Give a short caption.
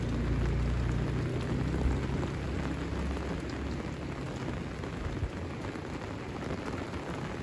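Heavy rain falling steadily, a dense even hiss of drops on surfaces.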